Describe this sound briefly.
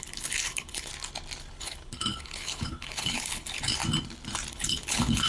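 Plastic Oreo cookie sleeve crinkling and tearing open.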